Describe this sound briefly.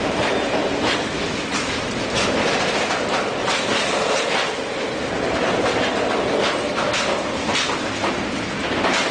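Freight train of tank wagons rolling past.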